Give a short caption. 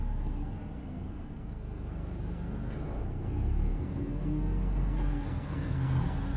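Volvo B5LH hybrid double-decker bus driving on its four-cylinder diesel engine, heard from inside the passenger cabin: a steady low rumble with an engine note that rises and falls as the bus speeds up and eases off.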